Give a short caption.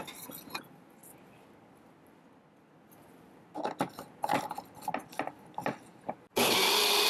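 A few light clicks and knocks as the blender jar is handled and fitted onto its base.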